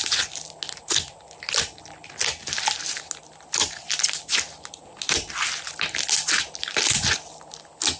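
Thick purple slime being squeezed and kneaded by hand, giving about twenty sharp pops and clicks at irregular intervals as it is pressed and pulled.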